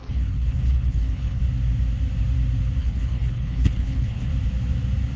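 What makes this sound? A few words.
rumble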